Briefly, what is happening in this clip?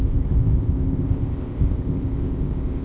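Car being driven on the road.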